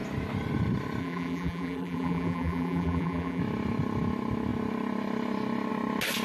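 A single sharp air rifle shot near the end, over a steady background hum.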